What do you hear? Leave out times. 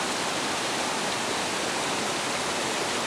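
Rocky mountain stream cascading over boulders: a steady rush of white water.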